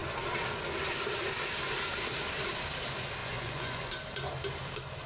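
Onion-tomato masala in hot ghee sizzling with a steady hiss as a little water is added, while a steel ladle stirs it in a metal pot. The hiss swells about a second in. A few sharp clicks of the ladle against the pot come near the end.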